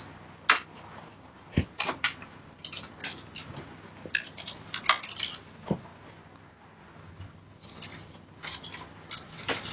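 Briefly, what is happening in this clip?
Irregular metallic clinks and clanks of hand tools and bolts being worked on a clutch pressure plate.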